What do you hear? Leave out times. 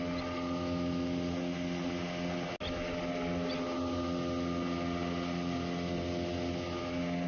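Speedboat outboard motor running at a steady speed, a continuous drone, over the rush of water and wind along the hull.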